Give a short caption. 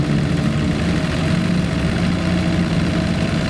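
Yanmar TF85 hand tractors' single-cylinder diesel engines running steadily under load while ploughing wet paddy soil.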